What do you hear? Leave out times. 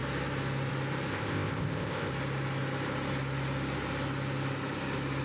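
Gravely ProChip 395 wood chipper's engine running steadily at an even speed, with a slight regular throb.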